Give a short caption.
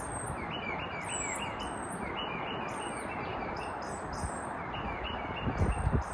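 Small songbirds calling in quick runs of short, falling chirps.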